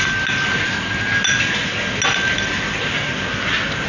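Metal spoon clinking against a white ceramic bowl while stirring cornflour batter: about five sharp, ringing clinks at irregular intervals, the loudest near the start and about one and a half seconds in.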